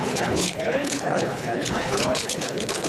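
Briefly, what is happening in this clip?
Rapid, irregular clicking of a Moyu Aolong V2 3x3 speedcube being turned at speed during a solve, over a murmur of voices.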